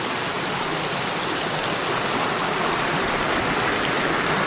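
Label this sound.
running water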